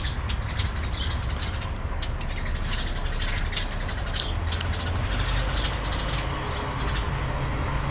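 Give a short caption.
Close-up eating sounds: chewing and a metal spoon working in a bowl, with scattered bird chirps in the background.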